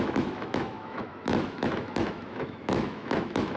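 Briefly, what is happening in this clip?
Fireworks launching and bursting: a rapid string of sharp bangs and crackles.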